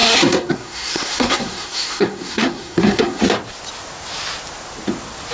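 Dry wood being broken by hand into kindling: a short crackling burst at the start, then a string of separate sharp snaps.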